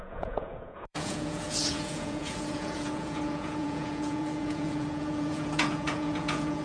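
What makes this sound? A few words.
chairlift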